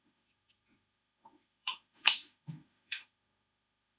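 Four short knocks and clicks from someone moving about and handling things out of view, between about two and three seconds in, the second one the loudest.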